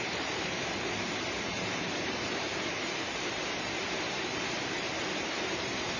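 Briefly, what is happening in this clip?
Steady rain, a dense even hiss.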